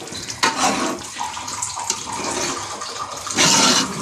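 Water poured from a glass into a pot of chicken and potato curry, splashing into the gravy. There is a sharp knock about half a second in, and the loudest splash comes near the end.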